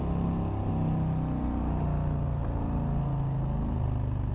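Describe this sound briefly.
Harley-Davidson V-twin motorcycle engine under way with wind rush.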